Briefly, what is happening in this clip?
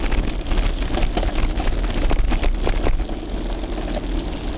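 Road noise and rattle from a Gary Fisher Tassajara mountain bike rolling over rough asphalt, picked up by a camera on a tripod taped to its handlebars: a steady rushing noise full of small clicks and jolts.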